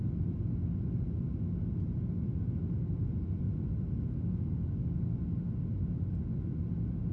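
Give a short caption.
Steady cabin noise inside a Boeing 737-900ER: the even, low rumble of its CFM56-7B jet engines and airflow as heard from a passenger seat.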